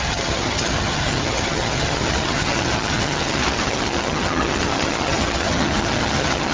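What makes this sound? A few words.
knife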